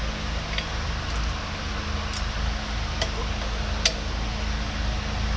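A few light metallic clicks as bolts are started by hand in a steel front-end loader mounting bracket, the loudest two about three and four seconds in, over a steady background hum.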